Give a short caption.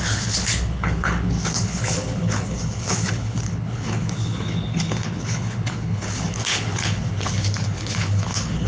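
Paper and thin card packaging inserts of an iPhone box being handled: irregular rustling with short sharp taps and clicks.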